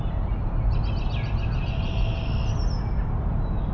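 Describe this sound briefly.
Outdoor ambience: birds chirping over a steady low background noise.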